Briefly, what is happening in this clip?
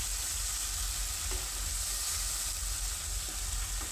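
Onion-tomato masala paste, thinned with water, sizzling in oil in a non-stick karai, with a spatula stirring and scraping through it. A steady hiss with a few light scrapes and a low steady hum underneath.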